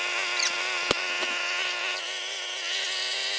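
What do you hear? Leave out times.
Stihl two-stroke chainsaw running, cutting a piece off a big log: a steady buzz, with repeated louder revs where the pitch rises and wavers, most in the latter part.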